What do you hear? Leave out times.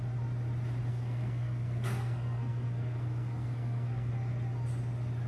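Steady low machine hum filling the store.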